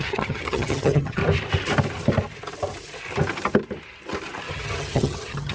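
Dry hay rustling as it is dropped into a wooden slatted feeder, with scattered knocks as young goats jostle against the boards.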